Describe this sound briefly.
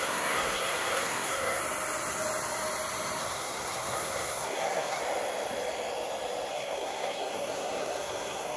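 Hand-held hair dryer running steadily, a rushing blow of air over a constant hum.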